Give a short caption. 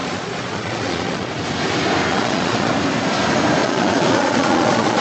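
An aircraft passing low overhead.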